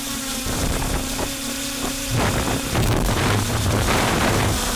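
Multirotor camera drone's motors and propellers buzzing at a steady pitch, picked up by its onboard camera. From about two seconds in, rough bursts of wind noise come and go over the buzz.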